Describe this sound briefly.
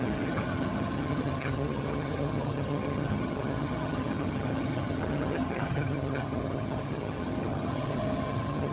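Hitachi Zaxis 210-5G excavator's diesel engine running under load, with a whine that comes and goes as the boom and bucket are worked in mud.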